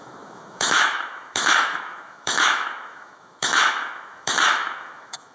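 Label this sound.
gunshot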